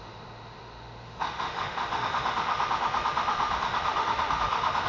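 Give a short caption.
A small engine running with a fast, even pulse.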